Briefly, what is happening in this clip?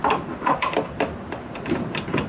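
Light, irregular clicks and taps of a red plastic rear-light lens being handled and pressed against its housing.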